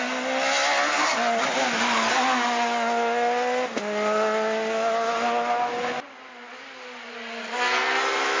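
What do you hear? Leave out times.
Peugeot rally cars driven hard through a tarmac bend, one after another. The engines rev up and down, their pitch rising and falling in quick steps.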